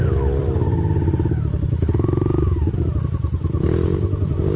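Dirt bike engine with an open exhaust pipe revved up from idle and held at high revs, its pitch falling and rising as the throttle is worked.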